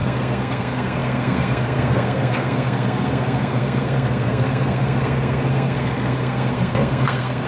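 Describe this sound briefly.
Automated side-loading recycling truck with a McNeilus body running steadily on its diesel engine while its hydraulic arm lifts and dumps curbside carts.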